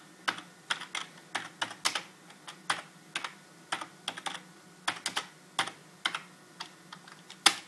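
Typing on a computer keyboard: an irregular run of key clicks lasting several seconds, ending with one louder keystroke about seven seconds in.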